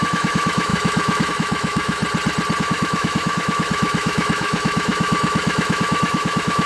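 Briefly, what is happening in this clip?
Bernard W239 single-cylinder engine running steadily at low speed, an even beat of firing strokes with a steady whine over it, on its first start after restoration while its Solex carburettor is being adjusted.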